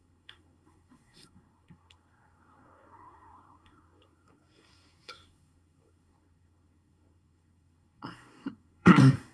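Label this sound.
throat clearing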